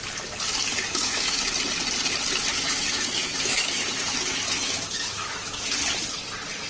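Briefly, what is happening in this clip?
Kitchen tap running.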